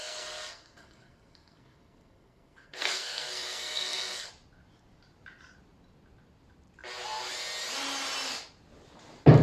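Handheld cordless drill run in three short bursts of about a second and a half each, its motor whining. A single loud thump follows near the end.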